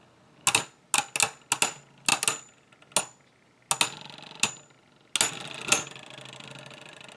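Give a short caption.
Two Hasbro Beyblade Burst tops, Kerbeus K2 and Yegdrion Y2, spinning in a plastic Beystadium and clashing again and again.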